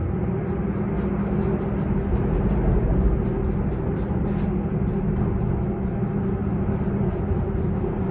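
Paintbrush scrubbing back and forth on a stretched canvas with acrylic paint, a soft scratchy stroke repeated several times a second, over a steady low hum.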